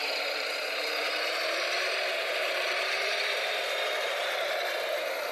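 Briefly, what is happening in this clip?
Radio-controlled scale Volvo L250G wheel loader working: its motors and hydraulic pump whine, rising and falling in pitch as it lifts, dumps and drives, over a steady rattle of gravel.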